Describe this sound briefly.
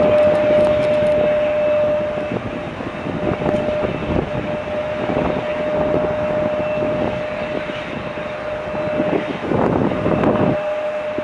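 Airport noise: a steady mechanical whine held at one pitch, with gusts of wind buffeting the microphone.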